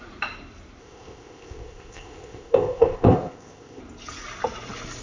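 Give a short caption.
A few sharp knocks of spoon and bowl.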